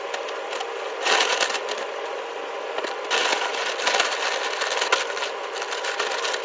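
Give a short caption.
Clear plastic zip-top storage bags crinkling and crackling in quick irregular bursts as folded clothes are packed into them and pressed flat by hand.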